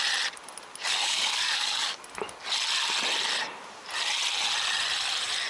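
Spinning reel being cranked to wind in line against a hooked pike, its gears whirring in four spells of about a second and a half each with short pauses between.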